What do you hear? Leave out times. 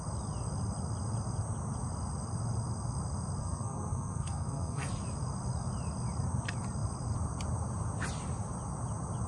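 Steady chorus of insects: several continuous high trills, one of them pulsing on and off, over a low steady rumble.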